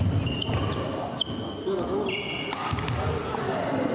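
Indoor badminton rally: court shoes squeaking on the hall floor in short high squeals, twice, with a sharp racket strike on the shuttlecock near the end of the third second and thudding footfalls.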